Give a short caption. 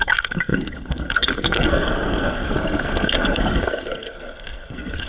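Scuba diver breathing through an open-circuit regulator. Each breath is an even hiss on the inhale.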